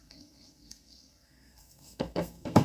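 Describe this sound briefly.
Small screwdriver backing out the screws of the metal mounting bracket on a 2.5-inch laptop hard drive: faint ticks.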